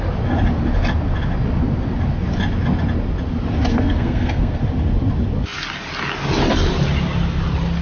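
Car driving on a gravel road, heard from inside: a steady low rumble of engine and tyres with a few sharp knocks. About two-thirds of the way through it cuts off abruptly to a quieter, different background.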